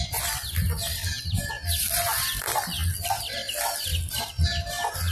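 Domestic hen clucking quietly, a run of short clucks about every half second.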